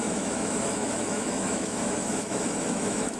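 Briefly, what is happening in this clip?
Steady, loud rushing noise with no rhythm or pitch changes, running on unchanged while the pork boils in the pressure cooker.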